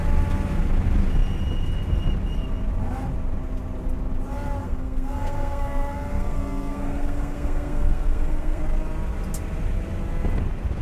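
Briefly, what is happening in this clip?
ST4 race car's engine at full throttle, heard from inside the cabin over heavy road and wind rumble.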